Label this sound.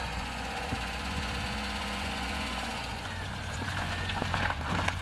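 car engine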